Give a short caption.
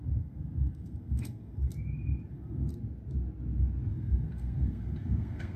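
Scattered light metallic clicks and clinks of small parts and tools being handled, over a steady low rumble.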